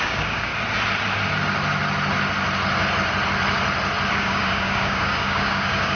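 Ford 6.0 Power Stroke V8 turbo-diesel just started, coming up to a steady idle, heard from inside the truck's cab. This is the first start after a new glow plug was fitted in cylinder 5.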